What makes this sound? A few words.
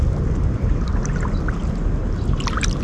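lake waves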